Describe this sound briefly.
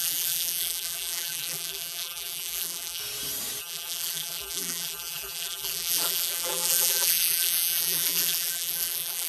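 An electric pet clipper with a clipper-vacuum attachment runs steadily: a motor hum under a continuous suction hiss, with a few brief swells as it works through a Persian cat's coat. The suction draws off the clipped hair and cools the blade.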